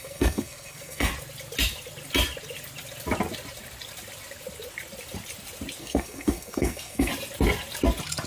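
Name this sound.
knife chopping wood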